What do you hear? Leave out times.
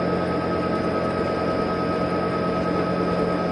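Metal lathe running steadily with its chuck spinning while the tool cuts a metal bush to length under a coolant spray.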